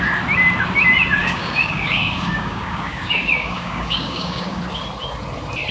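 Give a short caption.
Small songbirds chirping.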